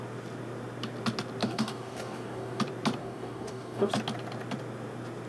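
Scattered keystrokes on a computer keyboard as a search word is typed in, about a dozen irregular clicks, some in quick pairs.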